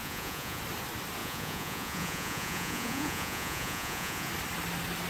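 Man-made waterfall, its water pumped up from below, pouring down a rock face into a pool: a steady rushing hiss of falling water.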